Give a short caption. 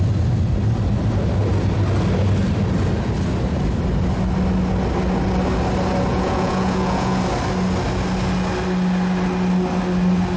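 Diesel-electric locomotive serving as a distributed power unit (DPU) in a freight train passes close by, its diesel engine running with a steady drone.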